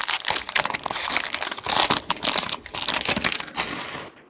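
Crinkling and rustling of trading cards and their plastic packaging being handled: a busy run of small crackles that dies away shortly before the end.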